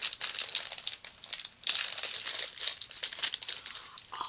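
Plastic snack packet crinkling as it is handled and crumpled in the hands: a dense, crackly rustle, louder at the start and again about one and a half seconds in.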